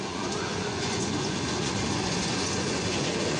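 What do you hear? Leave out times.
ER9M electric multiple unit arriving and rolling past close by, its wheels clattering over the rail joints.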